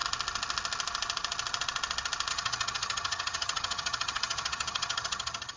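A small machine clattering rapidly and evenly, about a dozen ticks a second at a steady level, cutting off near the end.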